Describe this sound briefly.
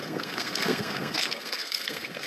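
Wind buffeting the microphone over the rumble of mountain bike tyres on a loose dirt trail during a fast descent, with occasional sharp clicks and knocks as the bike hits bumps.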